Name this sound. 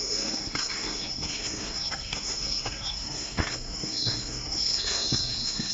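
cricket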